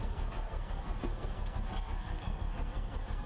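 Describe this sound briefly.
Heavy wrecker's diesel engine running with a steady low knock.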